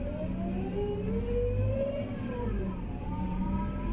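Scania K230UB bus's ZF Ecomat automatic gearbox whining loudly under acceleration, with the diesel engine rumbling beneath, heard from inside the passenger cabin. The whine climbs in pitch, falls away about two seconds in, then climbs again.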